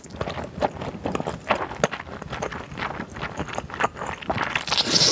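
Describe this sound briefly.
Close-miked eating: thick glass noodles slurped into the mouth and chewed.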